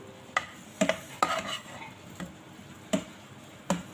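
Slotted spatula stirring and turning chicken pieces in a thick cream sauce in a nonstick frying pan, scraping and knocking lightly against the pan about six times, over a soft sizzle.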